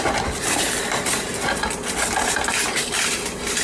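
Irregular light clicks and clatter of small hard objects being handled.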